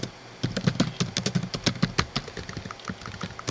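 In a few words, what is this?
keyboard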